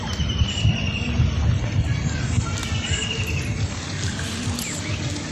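A short, high, beaded trill from a small animal, repeated three times about three seconds apart, over a low, uneven rumbling noise.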